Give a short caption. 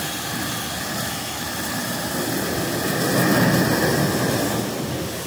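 High-pressure washer wand spraying water over the back of a semi tractor's cab and chassis: a steady hiss of the jet on metal.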